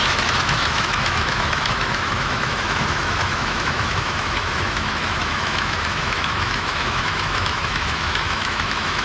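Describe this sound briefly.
HO-scale model trains, a KiHa 40 series railcar set and an EH200 electric locomotive with tank wagons, rolling along sectional track.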